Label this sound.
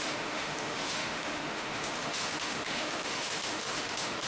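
plastic bag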